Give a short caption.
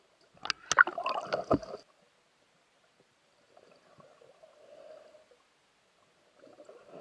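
Underwater water noise from a diver's movement: gurgling and sloshing that comes and goes in irregular spells.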